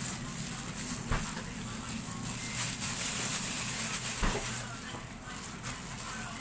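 Thin plastic food-prep gloves crinkling and sticky graham cracker crumb dough squishing as hands scoop and squeeze it, with two sharp knocks about three seconds apart, over a steady low hum.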